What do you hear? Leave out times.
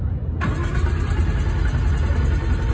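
Mazda RX-7 engine being cranked over by its starter on a cold start.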